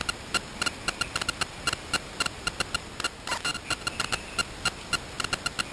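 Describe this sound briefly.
Fast, steady ticking trill of night insects.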